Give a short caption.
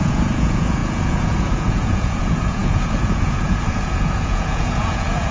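Diesel farm tractor engines running steadily under load.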